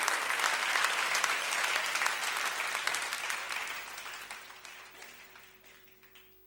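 Audience applauding, the clapping fading away over the last few seconds until it dies out.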